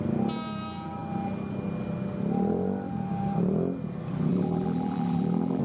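Railway level crossing warning alarm repeating a steady two-tone chime, each tone about a second long. A short horn toot comes about half a second in, over the running engines of waiting road traffic.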